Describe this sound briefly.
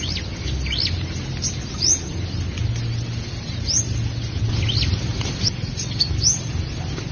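Small birds chirping in short quick calls, over and over, above a steady high-pitched drone and a low rumble.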